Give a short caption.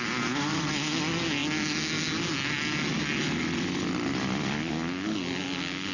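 Several motocross bikes racing past together, their engines overlapping and revving up and down again and again as they are ridden hard through the turns.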